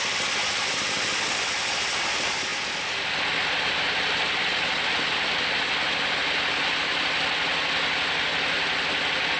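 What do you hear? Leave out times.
Large band sawmill running, its band blade cutting lengthwise through a big timber log with a steady, dense sawing noise over the machine's drone.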